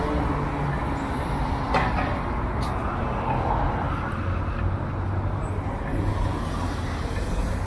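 Street traffic at a city crossing: cars and a van driving past, engines running and tyres on the road. Two short clicks come about one and a half and two and a half seconds in.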